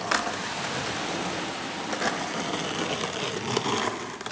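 Steady outdoor background noise, an even rushing hiss with a few faint knocks.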